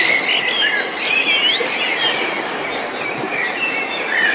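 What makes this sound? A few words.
birds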